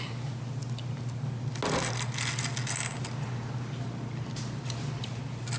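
A sharp knock about two seconds in, then faint clicking and rattling of small hard candies being handled on a plastic tray, over a steady low hum.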